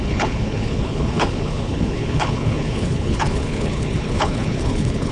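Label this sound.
ticking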